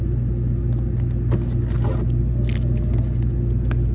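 Hands handling a foil Pokémon booster pack: scattered light clicks and a short crinkle about two seconds in, over a steady low hum.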